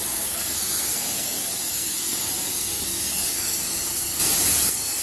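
Handheld air spray gun hissing steadily as it sprays a white coating, with one short, louder burst of spray about four seconds in.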